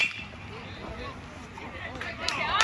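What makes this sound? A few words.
baseball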